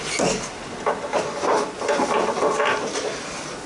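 A series of light knocks and rubs on wood, about eight short ones, the loudest just under half a second in, as a wooden cabinet is handled.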